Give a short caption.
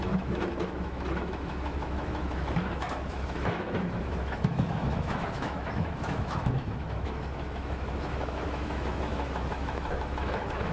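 Shantui crawler bulldozer's diesel engine running steadily under load, with irregular clanking and rattling from its steel tracks and blade.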